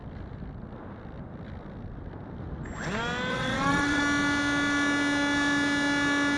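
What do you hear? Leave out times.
Rushing air noise from a small foam flying wing gliding with its electric motor throttled back, heard from a camera on board the plane.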